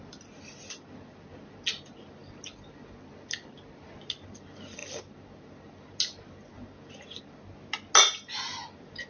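Close-up eating sounds: scattered wet chewing and mouth clicks, with a spoon now and then tapping a bowl. The loudest is a sharp click about seven and a half seconds in, followed by a short slurp.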